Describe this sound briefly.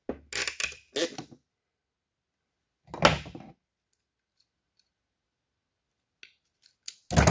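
Handling noise from wires and a plastic connector being worked by hand.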